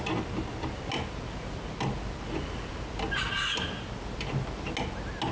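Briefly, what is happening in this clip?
Metal hand tools clicking and tapping on an external wastegate's fittings in a car's engine bay: scattered sharp clicks, a few close together, as a wrench loosens and refits the wastegate so it seats properly.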